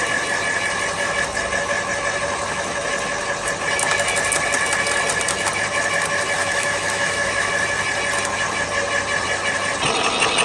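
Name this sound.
garden shredder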